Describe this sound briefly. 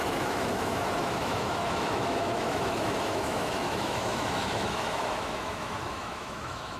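Sanyo Electric Railway electric trains passing through a station at speed.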